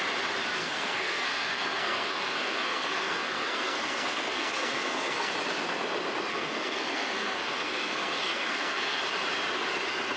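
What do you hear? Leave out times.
Long freight train's cars rolling past on the rails: a steady, loud rush and rumble of steel wheels on track, with a thin wavering wheel squeal running through it.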